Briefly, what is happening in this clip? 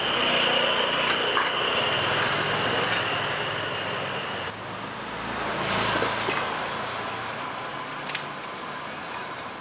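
Street traffic passing, the noise swelling and fading a couple of times, with a few sharp knocks and metal clanks as a pot, a metal table and an umbrella are moved about.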